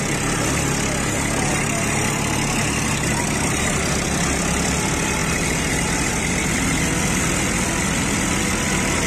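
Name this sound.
tractor engine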